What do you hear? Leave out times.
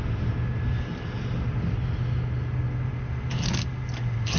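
A vehicle engine idling steadily, with repeated sharp metallic clinks and clanks of tools and hardware while a truck is worked on for towing.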